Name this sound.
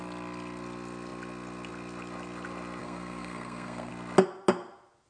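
espresso machine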